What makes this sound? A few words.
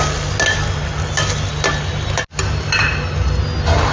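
cooking pan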